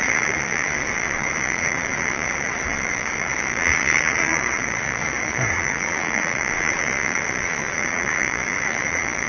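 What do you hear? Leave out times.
Whitewater rapids of a small river in flood, running at very high flow, rushing steadily, with a few brief louder moments.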